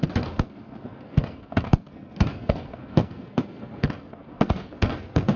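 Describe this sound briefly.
Aerial fireworks bursting in a continuous barrage.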